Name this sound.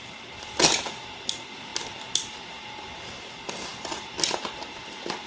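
box cutter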